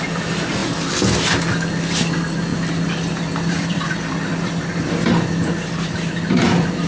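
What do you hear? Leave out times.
Knocks and clanks of a cooker's oven door being opened and a metal baking tray being slid out and handled in oven gloves.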